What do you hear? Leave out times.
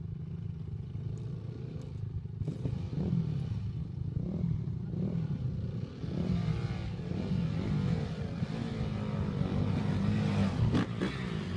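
Enduro dirt bike engines running and revving under load on a steep climb.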